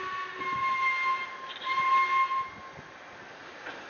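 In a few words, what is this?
steam train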